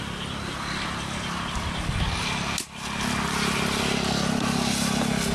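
A sharp click about two and a half seconds in, then a small engine running steadily, its hum growing louder toward the end.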